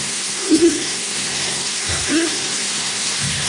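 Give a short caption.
Running water, like a shower or tap, a steady hiss that grows louder.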